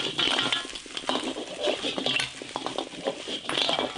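Metal spatula scraping and clanking against a large iron wok as a heap of beef ribs and potatoes is stir-fried, in repeated strokes over a steady sizzle.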